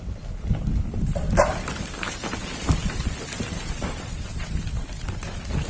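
Loose sand, gravel and stones sliding and falling down a steep quarry face: a steady pattering hiss with the clatter of single stones, and one sharp knock about a second in.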